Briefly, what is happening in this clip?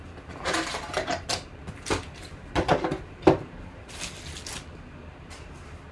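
Foil trading-card packs rustling and clacking as they are pulled out of a cardboard hobby box and stacked on a table.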